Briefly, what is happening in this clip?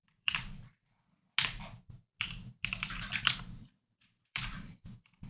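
Typing on a computer keyboard.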